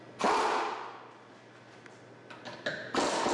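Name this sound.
impact wrench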